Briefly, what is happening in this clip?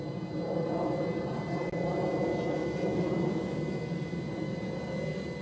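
Ladybird mini quadcopter's small electric motors and propellers whirring steadily in flight.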